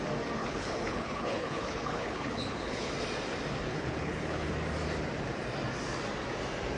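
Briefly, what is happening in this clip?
Steady ambient noise of a busy indoor lobby.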